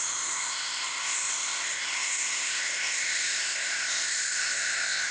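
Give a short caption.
Small Wahl electric hair clipper with a number three guard buzzing steadily as it is run up the nape through the hair, its pitch wavering slightly now and then.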